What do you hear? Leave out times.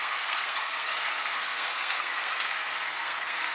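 Battery-operated toy motorcycle race track running.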